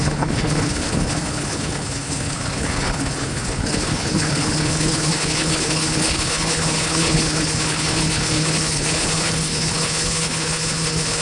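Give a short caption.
Brushless motors (LD Power MT4010, 475 KV) spinning 13 x 5.5 inch carbon propellers on a GF 680 multirotor drone in flight, heard from its onboard camera as a steady hum.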